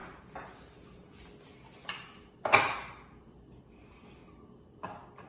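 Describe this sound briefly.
Clatter of kitchenware: a ceramic plate handled on the counter and a serving spoon knocking against a steel stockpot.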